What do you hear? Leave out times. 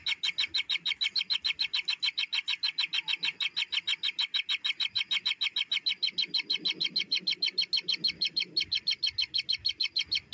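Kingfisher nestlings' begging calls.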